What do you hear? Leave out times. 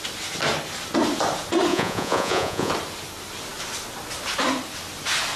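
A cloth wet with white spirit being rubbed over a painted boat hull to degrease it.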